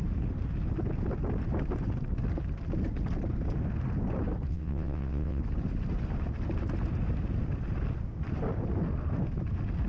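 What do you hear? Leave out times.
Heavy wind rumble on a helmet camera's microphone while a Coluer Poison hardtail mountain bike rolls down a loose, rocky trail, with irregular clatters of the tyres over stones.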